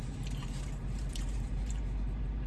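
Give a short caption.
Steady low hum of a car engine idling, heard from inside the cabin, with a few faint clicks of chewing and of hands on a burger.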